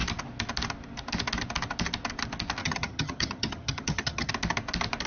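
Computer keyboard typing: rapid, uneven keystrokes, several a second, that stop abruptly near the end.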